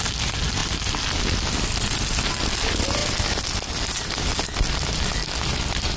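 Bread omelette frying in oil in an iron pan over a wood fire: a steady sizzle with scattered small crackles, and one sharp pop about four and a half seconds in.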